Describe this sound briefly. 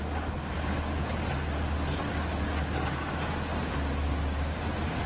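Komatsu PC130F-7 excavator's diesel engine running steadily with a deep low drone and a hum that comes and goes as the boom and bucket move, over the rush of river water pouring across the weir.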